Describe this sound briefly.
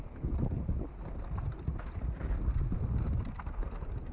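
Wind buffeting an action camera's microphone on a downhill mountain bike riding a dirt trail at speed, a steady low rumble with tyres on loose dirt and scattered clicks and knocks from the bike rattling over bumps.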